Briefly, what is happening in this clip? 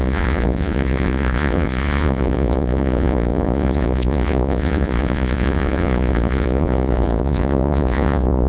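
Wind rushing over the action camera's microphone on a mountain bike descent, over the steady rumble of tyres rolling on loose gravel and rock, with frequent small clicks and rattles from the bike and the stones.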